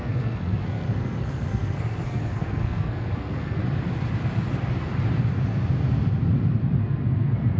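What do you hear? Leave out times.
Automatic tunnel car wash equipment heard from inside the car's cabin: a steady low rumble.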